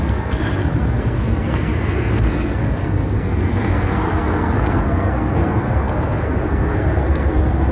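Steady low rumble of outdoor city noise: distant road traffic mixed with wind buffeting the phone's microphone.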